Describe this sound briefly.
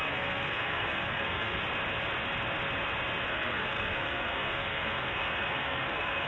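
64 mm electric ducted fan of an RC T-45 Hawk jet running in flight: a loud steady rush of air with a high, even whine, heard through a keychain camera strapped to the wing.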